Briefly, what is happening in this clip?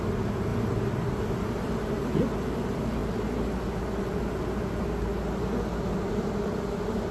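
Steady, dense hum of a honey bee swarm, thousands of bees crawling and flying at a hive entrance, certainly loud.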